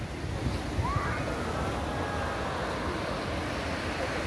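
Sea surf and wind: a steady rushing noise.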